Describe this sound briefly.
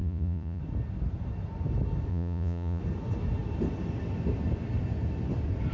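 Newag Impuls electric multiple unit rolling slowly past along the platform.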